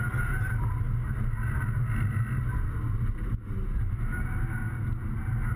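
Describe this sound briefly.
Toyota 86/Scion FR-S's 2.0-litre flat-four engine pulling hard on track, heard from inside the cabin over road and wind noise.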